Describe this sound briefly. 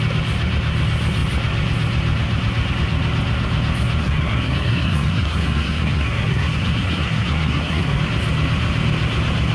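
Heavy diesel wheel loader with a snowblower head running steadily while blowing a snowbank into a dump truck alongside.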